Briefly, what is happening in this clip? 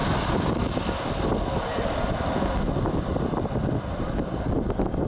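Twin-engine jet airliner on final approach with its landing gear down, passing low overhead.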